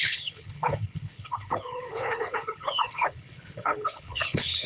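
Aseel chickens, roosters and hens, clucking with scattered short calls as they crowd around to be hand-fed.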